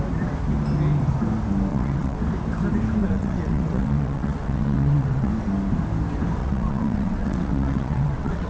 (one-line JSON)
{"title": "Mestni park, Slovenia - corners for one minute", "date": "2012-08-24 21:05:00", "description": "one minute for this corner: Mestni park", "latitude": "46.57", "longitude": "15.65", "altitude": "287", "timezone": "Europe/Ljubljana"}